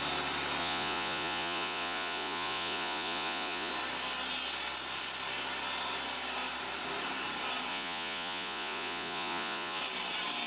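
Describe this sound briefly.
Clicks and knocks of a portable table saw's miter gauge and board being handled.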